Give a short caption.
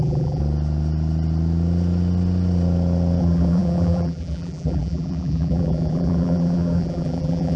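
Muck cart's engine running under load as it drives along.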